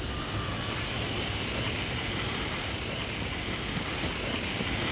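Oil well blowing out at a wooden derrick: gas and oil venting in a steady, deep rush of noise that slowly grows louder.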